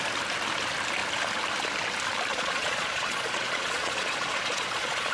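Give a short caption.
A small stream of water running and trickling over a muddy bank into a shallow pool.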